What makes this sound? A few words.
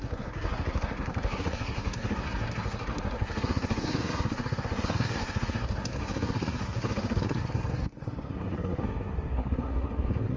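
motorcycle engine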